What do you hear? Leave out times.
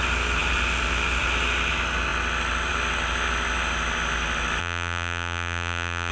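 Powered paraglider's engine and propeller running steadily in level flight, a constant drone whose pitch drifts slightly a couple of times.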